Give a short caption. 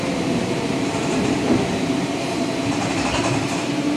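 Inside a Škoda 32Tr SOR trolleybus on the move: a steady electric drive hum over road noise, with a few faint clicks.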